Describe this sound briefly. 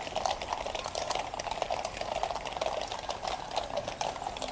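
Hoofbeats of a column of cavalry horses on the road: a dense, continuous clatter of many overlapping clops.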